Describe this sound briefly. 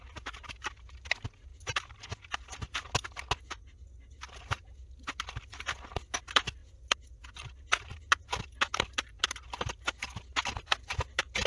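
Commodore 64 plastic keycaps being pulled off the keyboard and dropped into a plastic tub: a long run of small, irregular clicks and rattles with short pauses.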